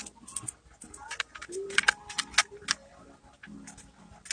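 Irregular light plastic clicks and taps as the back cover of a Globe at Home prepaid Wi-Fi modem is handled and snapped shut over its SIM slot.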